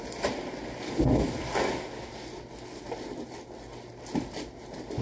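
Bubble wrap and a cardboard box being handled as a bubble-wrapped car spoiler is lifted out: scattered rustles and knocks, with one loud thump about a second in.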